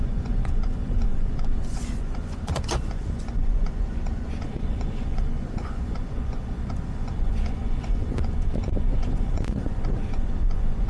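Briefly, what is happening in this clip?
Pickup truck cab noise while driving on a snowy road: a steady low engine and road rumble.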